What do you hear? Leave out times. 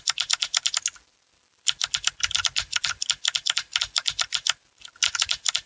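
Typing on a Redragon mechanical keyboard: fast runs of key presses in several bursts broken by short pauses.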